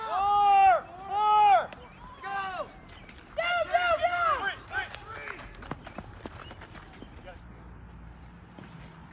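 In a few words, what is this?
baseball bat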